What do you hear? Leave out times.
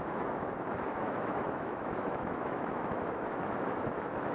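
Car driving on a paved road.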